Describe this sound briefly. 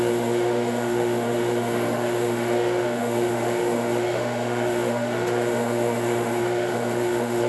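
Bench grinder running steadily with a wire wheel, a copper ingot held against it: a constant motor hum under the rasp of wire bristles scrubbing the metal.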